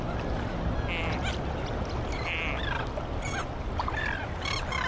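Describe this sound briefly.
A large mixed flock of royal terns, black skimmers and gulls calling.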